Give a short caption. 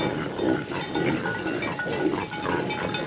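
A herd of reindeer milling close by, many animals grunting over and over, with thin bell-like tones ringing through.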